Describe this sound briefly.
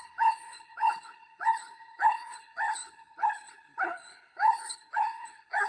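German Shepherd barking on the leash.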